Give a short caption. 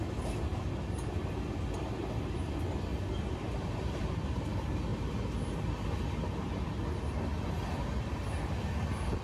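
Passenger train running.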